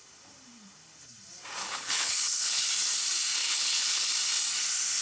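Air hissing loudly and steadily at a car tyre's valve stem as a mechanic works it, starting about one and a half seconds in and cutting off sharply near the end. The tyre had gone flat from a fault inside the valve.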